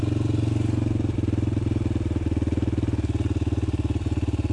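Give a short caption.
Four-wheeler (ATV) engine idling steadily.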